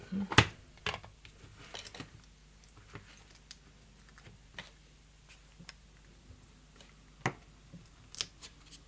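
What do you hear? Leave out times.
Small metal tools and lock parts being handled on a desk: scattered clicks and knocks as a screwdriver bit set is opened and a bit is fitted to a driver.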